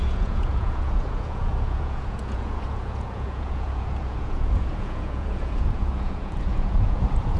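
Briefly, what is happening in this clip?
Wind buffeting the microphone outdoors, a low, uneven rumble that goes on throughout, with a few faint clicks.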